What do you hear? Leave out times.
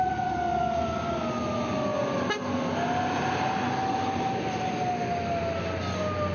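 Vehicle siren wailing.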